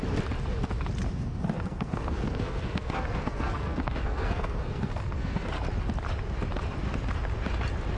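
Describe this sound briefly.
Horse galloping on grass, its hoofbeats drumming in a quick rhythm, with wind rushing over the rider's helmet-camera microphone.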